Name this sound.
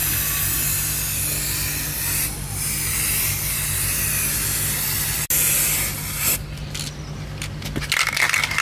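spray gun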